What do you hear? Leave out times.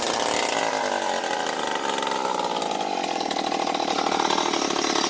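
Stihl TS 410/430 concrete cutoff saw's two-stroke engine running with no muffler fitted, loud and raw, just caught and held on the throttle.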